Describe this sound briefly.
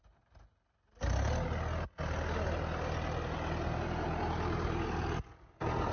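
Mahindra 585 DI XP Plus tractor's four-cylinder diesel engine running steadily as the tractor drives with a super seeder lifted on its rear hitch.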